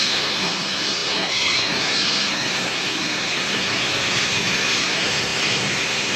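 Large lathe running, its tool cutting a stainless steel ring: a steady, loud mechanical noise with a faint high whine.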